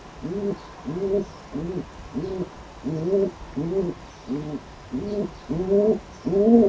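Pigeon cooing: a steady run of short, low, arching coos, about two a second, faint at first and getting louder toward the end.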